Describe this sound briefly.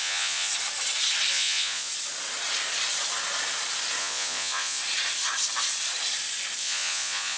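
Pressure-washer wand spraying water over a car's engine bay, a steady loud hiss that swells and thins as the jet moves across different parts, rinsing off the degreaser.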